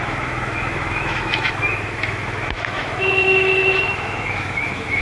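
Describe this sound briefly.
Outdoor ambience with a steady low rumble.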